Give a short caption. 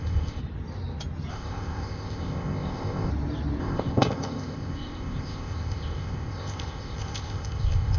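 A ratchet wrench and sockets working the bolts of a car's front brake caliper: scattered metal clicks and clinks.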